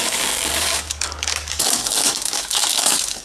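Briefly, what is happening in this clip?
Clear adhesive tape being peeled off the edges of a new TV screen and crinkled in the hand.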